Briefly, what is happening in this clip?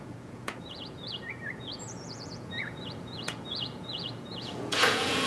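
Small birds chirping with short, repeated high calls.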